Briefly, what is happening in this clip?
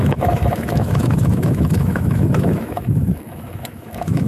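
Mountain bike riding down a rocky dirt trail: tyres crunching over gravel and stones and the bike rattling over bumps, with many small knocks and clicks.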